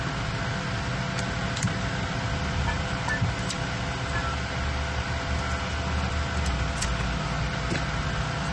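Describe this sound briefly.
Hand tools and small parts being handled on a wooden table.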